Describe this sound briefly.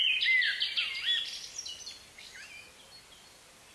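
A songbird sings long, varied phrases of quick, high notes.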